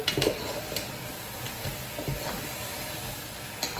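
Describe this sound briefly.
Metal spatula scraping and tapping in an aluminium pressure cooker as an onion and ginger-garlic masala fries.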